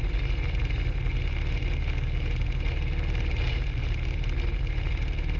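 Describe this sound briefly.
Rotax 582 two-stroke twin engine of a Skyranger ultralight running steadily on the ground, propeller turning.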